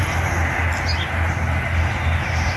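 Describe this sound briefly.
Rural morning ambience.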